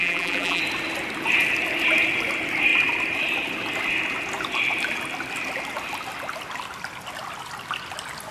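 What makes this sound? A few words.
water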